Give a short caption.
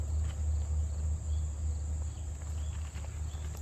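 Insects buzzing steadily in one high, thin tone.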